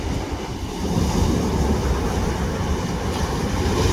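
Ocean surf breaking and washing up a sandy beach, with wind buffeting the microphone. The surf gets louder about a second in.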